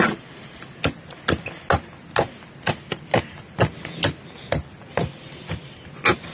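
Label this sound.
slime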